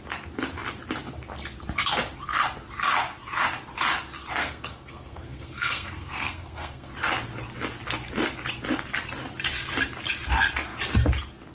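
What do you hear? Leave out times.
Close-up chewing and biting of crispy fried chicken: many short wet clicks and crackles from the mouth, coming in clusters.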